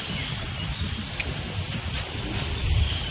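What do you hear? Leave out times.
Insects trilling steadily in a high, evenly pulsing chorus, with a low buffeting rumble on the microphone and a few faint clicks.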